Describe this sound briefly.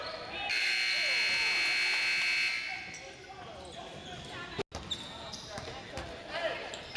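Gym scoreboard buzzer sounding two loud, steady blasts.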